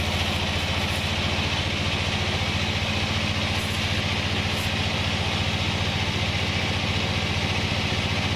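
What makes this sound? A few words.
sawmill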